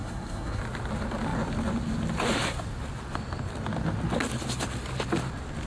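Electric unicycle's hub motor humming under load on a steep grassy climb, its pitch rising slightly, over a steady low rumble. About two seconds in there is a scuffing rush as the rider bails out and the wheel drops onto the grass. Near the end come a few sharp knocks.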